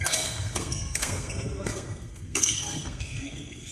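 Badminton rally: several sharp racket hits on a shuttlecock, the loudest near the start, about a second in and about two and a half seconds in, with short high squeaks of shoes on the wooden court floor.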